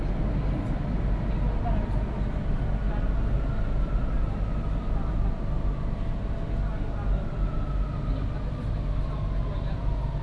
La Roqueta, Valencia, Valencia, España - Metro Valencia